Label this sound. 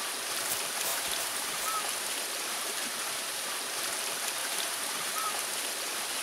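outdoor ambience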